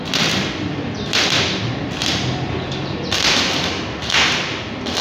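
Stick (shielded metal arc) welding on square steel tubing: the arc crackles and sizzles continuously, with louder hissing surges about once a second.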